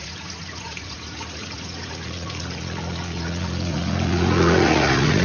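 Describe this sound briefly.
Water running in a small irrigation ditch.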